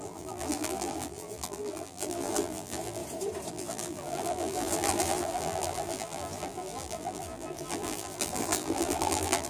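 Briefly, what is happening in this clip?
A flock of domestic pigeons cooing together in an enclosed loft, a continuous low murmur, with many short sharp clicks scattered through it.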